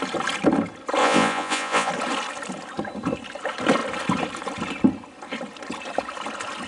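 Water splashing and sloshing irregularly as a swimmer kicks and hauls himself out of the river onto a sit-on-top kayak.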